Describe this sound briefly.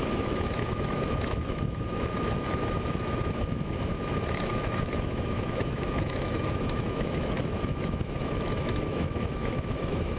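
Motorcycle cruising at steady freeway speed, heard from a bike-mounted camera: a constant rush of wind over the microphone with engine and road noise beneath, and a steady high whine.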